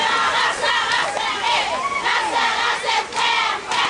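Chorus of Pulap women dancers chanting loudly in unison, short high-pitched shouted phrases repeating about two to three times a second, with a brief pause near the end.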